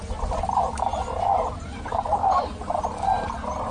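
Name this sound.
pigeon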